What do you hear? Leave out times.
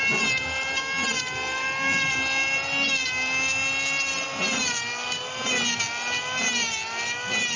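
Electric woodworking power tool's motor running.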